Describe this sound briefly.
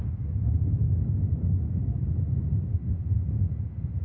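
Jet airliner noise around an airport apron and runway: steady engine noise with a high whine while the aircraft stands at the gate.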